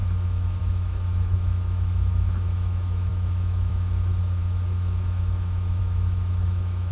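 Steady low background hum, with a few faint steady higher tones above it.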